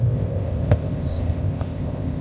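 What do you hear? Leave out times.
Motor boat's engine running steadily under way, a constant low drone heard from inside the wheelhouse.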